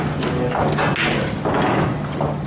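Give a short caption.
Indistinct voices chattering in a large hall, with scattered short knocks and clicks throughout.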